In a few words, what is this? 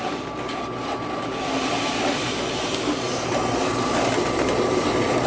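coffee roaster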